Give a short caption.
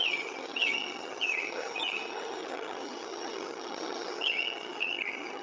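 American robin singing short, falling, whistled phrases.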